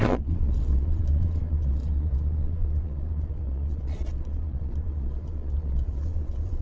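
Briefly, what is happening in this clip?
Car driving over cobblestones, heard from inside the cabin: a steady low rumble of tyres and engine.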